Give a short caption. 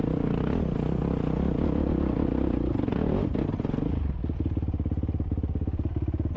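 Yamaha dirt bike engine under load on a steep rocky climb, its pitch rising and falling as the throttle is blipped and eased, with rocks clattering under the tyres.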